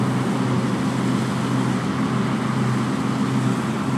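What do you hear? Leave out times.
New Holland CSX7070 combine harvester running steadily under load while cutting and threshing wheat: a constant engine hum over a hiss of machinery. It grows gradually louder as the combine comes closer.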